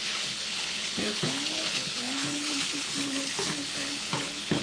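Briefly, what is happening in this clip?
Tofu and broccoli sizzling in a frying pan while being stirred with a wooden spoon.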